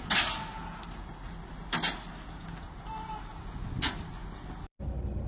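Heavy vehicle engine running with a steady low rumble, with three sharp clicks or knocks about two seconds apart. It cuts out briefly about five seconds in and gives way to a different steady low hum.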